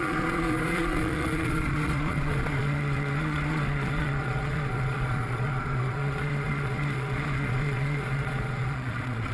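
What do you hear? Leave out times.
Snowmobile engine running under way.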